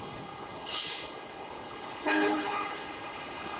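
CC201 diesel-electric locomotive's horn giving one short blast about two seconds in, a level multi-tone chord, sounded as the train approaches the station. A brief hiss comes about a second in.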